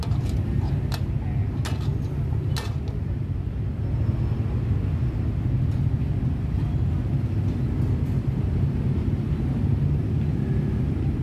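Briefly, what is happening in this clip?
Gas wok burner running with a steady low rumble.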